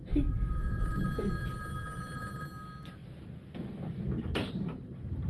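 A telephone rings once: a steady two-tone ring lasting about three seconds. A sharp click follows a little later.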